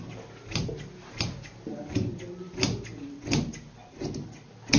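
Large brass-handled tailor's shears cutting a straight line through chikan-embroidered cotton fabric: a steady series of sharp snips, about one every 0.7 seconds, the last near the end the loudest.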